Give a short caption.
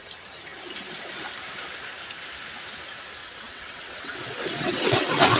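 Sea waves washing on the shore.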